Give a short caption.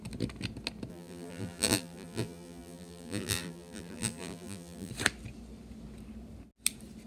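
Small metal screwdriver clicking and scraping in the screw heads of a plastic toy train chassis, with irregular ticks and rattles as the small plastic parts are handled.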